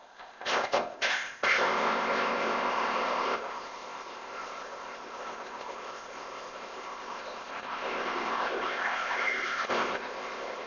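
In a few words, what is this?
table saw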